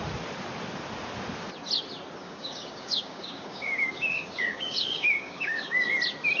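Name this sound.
birds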